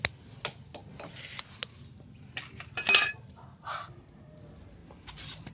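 Scattered light metallic clicks and taps at a motorcycle wheel hub while a new front wheel bearing is being seated, with one louder, ringing metal clink just under three seconds in.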